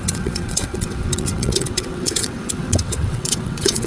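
Irregular light metallic clicks and ticks of a wrench turning a nut on a terminal block in an HVAC unit's electrical panel, over a low, steady background rumble.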